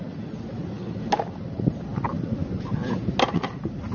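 Mud-coated toy vehicles being picked up and set down in a tray: a few light clacks and knocks, two of them sharper, about a second in and again a couple of seconds later.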